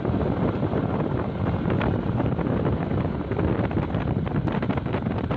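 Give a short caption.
Loud, steady wind buffeting on a phone microphone from riding in the open on a moving vehicle, crackling and rumbling, with vehicle noise underneath.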